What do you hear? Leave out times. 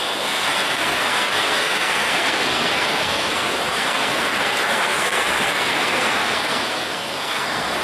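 Small waves breaking on the shore.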